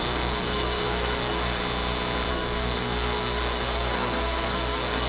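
Steady low electrical hum with a faint even hiss, unchanging throughout.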